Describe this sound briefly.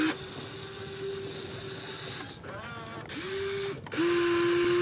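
Small electric gear motors of a toy RC excavator whining as it works.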